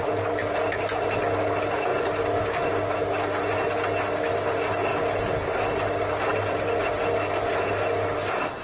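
Hoover Logic front-loading washing machine's drum motor running steadily, turning the wet laundry during a rinse, with light ticks and knocks from the load. The motor cuts out suddenly about eight and a half seconds in as the drum stops.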